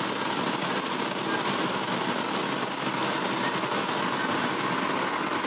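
Steady rushing noise of a commercial gas wok stove burning under a lidded pan of braising potatoes.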